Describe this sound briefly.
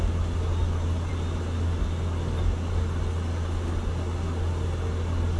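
Small balls of mashed potato deep-frying in a large pan of hot oil: a steady sizzle over a constant low hum.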